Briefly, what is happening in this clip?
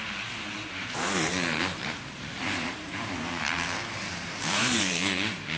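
Several 250cc motocross bike engines racing past, revving hard and easing off again and again so the pitch keeps rising and falling.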